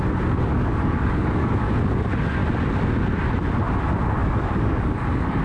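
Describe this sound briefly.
C5 Chevrolet Corvette's 5.7-litre V8 through a Corsa exhaust and long-tube headers, running at highway speed under heavy wind and road noise.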